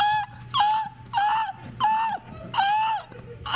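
A rapid run of short, high, dog-like whimpering cries, about two a second. Each one rises and then falls in pitch.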